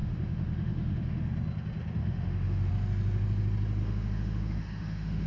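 Chana mini pickup's 2.7 engine running at idle with a steady, even beat. It grows louder and heavier about two seconds in, then eases back slightly about four and a half seconds in.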